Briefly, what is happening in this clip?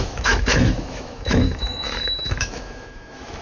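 Cordless impact driver running in two bursts, driving the screws of a metal wall-mount bracket into plastic wall anchors.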